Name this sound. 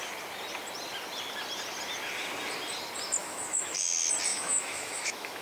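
bird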